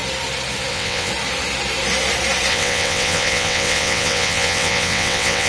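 Countertop blender motor running steadily, churning an orange liquid; the whir grows a little louder about one and a half seconds in.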